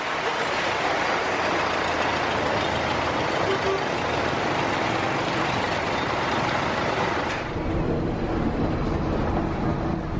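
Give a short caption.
Road traffic on a congested street.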